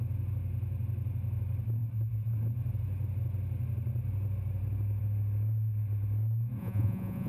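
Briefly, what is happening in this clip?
Off-road pickup truck engine running loud and revving, its pitch rising and falling repeatedly as the truck pushes through deep swamp water and mud.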